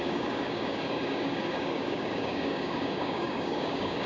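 CSX freight train's hopper cars rolling steadily past: the even noise of steel wheels running on the rails.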